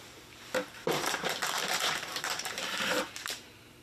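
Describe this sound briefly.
Rustling and crinkling of packaged snacks and cardboard as hands rummage through a snack box and pull out a foil-wrapped wafer bar.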